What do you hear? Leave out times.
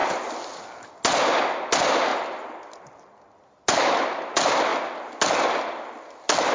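Eight shots from a Glock 19 Gen 4 9mm pistol fired in an uneven string.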